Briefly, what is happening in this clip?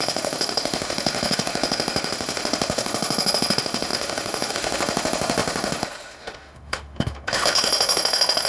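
Bosch Brute electric breaker hammer pounding through a concrete sidewalk with its chisel bit: a fast, steady hammering.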